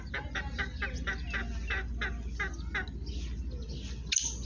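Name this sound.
black francolin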